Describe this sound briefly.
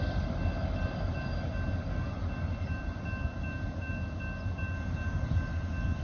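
Freight train rolling past as its rear EMD diesel locomotives go by, the rumble of the train fading as it moves away.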